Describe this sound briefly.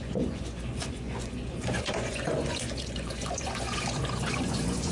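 Scattered clicks, taps and light knocks of rubber hoses, plastic lines and connectors being handled and pushed aside in a van's engine bay.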